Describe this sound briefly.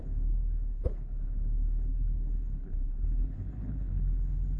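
A Nissan car running with a heavy low rumble, heard from inside while driving. The engine note rises and falls.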